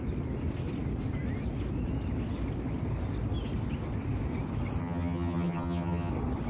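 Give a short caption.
Many small birds chirping, a continuous chatter of short, high calls overlapping one another, over a steady low background rumble.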